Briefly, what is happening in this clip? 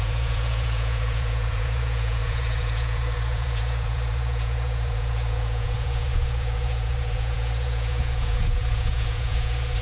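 Steady engine-like drone: a constant mid-pitched hum over a heavy low rumble.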